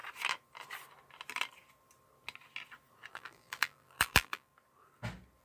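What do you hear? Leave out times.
Scattered sharp plastic clicks and taps from a black plastic DVD case as fingers work the disc on its centre hub and the case is shut.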